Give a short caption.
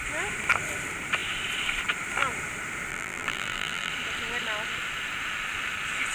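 Steady wash of sea water on a rocky shore, with a few short clicks and brief faint voice-like calls over it.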